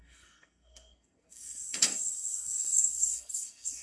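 Refrigerant gas hissing out of a gauge hose as the hose is purged of air. The hiss starts about one and a half seconds in, is steady with a faint high whistle, and lasts about two seconds, with a sharp click partway through.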